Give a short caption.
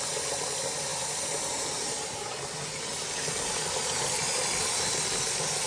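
Kitchen faucet running steadily into a stainless-steel sink, the stream splashing into a white basin as it fills.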